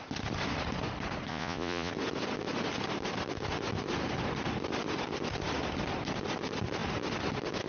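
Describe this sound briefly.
Fireworks display.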